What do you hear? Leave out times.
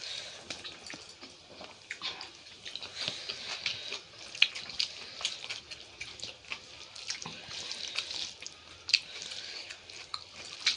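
Close-up eating sounds of rice and curry being eaten by hand: chewing and mouth smacks, with fingers mixing food on the plates, as many short, irregular clicks.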